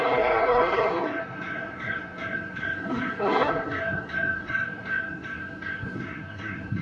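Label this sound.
train horn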